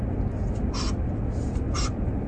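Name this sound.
smoking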